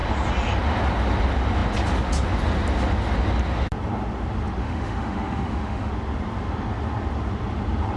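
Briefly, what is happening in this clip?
Steady running noise of a shinkansen heard from inside the passenger cabin, a low rumble with a hiss of travel.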